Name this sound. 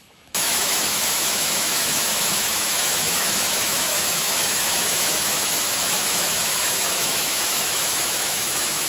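waterfall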